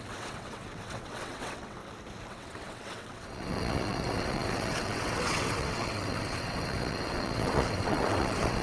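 Wind buffeting the microphone over water rushing past a sailboat's hull. About a third of the way in it turns louder and rougher, with a steady low hum underneath and sharp gusts near the end.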